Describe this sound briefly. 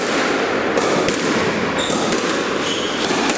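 Squash rally: the ball cracking off rackets and smacking against the court walls and floor in sharp, irregular hits that ring in the enclosed court.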